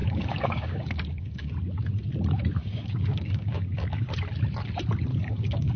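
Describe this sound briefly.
Fishing longline being hauled in by hand over the side of a small boat: scattered clicks, knocks and splashes of the wet line and hooks over a steady low rumble.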